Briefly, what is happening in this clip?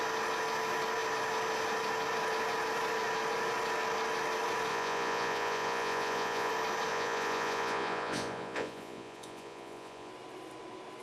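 Metal lathe running with a steady motor and gear whine while turning a large threaded tube.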